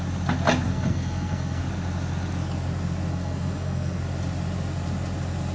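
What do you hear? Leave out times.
Steady low diesel engine drone of a JCB 3DX backhoe loader working as it digs earth and lifts its bucket to load a tractor trailer.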